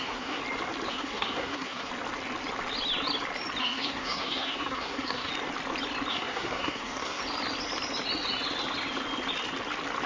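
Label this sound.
pouring water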